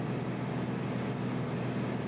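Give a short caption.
Light airplane's piston engine and propeller droning steadily in cruise, heard from inside the cabin with a constant rush of air noise. Pitch and level hold without change.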